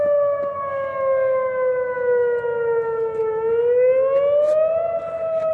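Whelen 2810 outdoor warning siren sounding its wail tone: one steady pitched tone that falls slowly for about three and a half seconds, rises over about a second and a half, then starts falling again.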